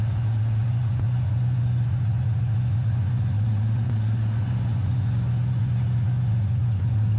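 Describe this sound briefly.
Diesel engine of a 1545 combine harvester running steadily as the tracked machine crawls through a muddy rice paddy: a constant deep engine drone.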